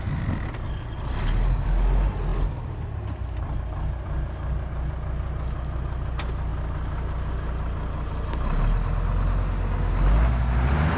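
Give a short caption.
Deutz DX 90 tractor's air-cooled diesel engine working hard under load while pulling on a tree stump.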